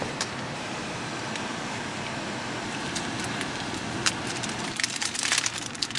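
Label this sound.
paper wrapper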